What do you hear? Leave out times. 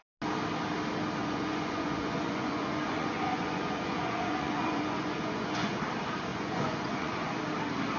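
Steady rushing noise of a fire scene: fire-engine machinery and water jets from a turntable ladder's monitor.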